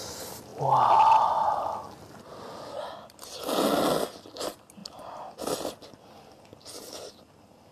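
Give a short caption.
Close-up eating sounds.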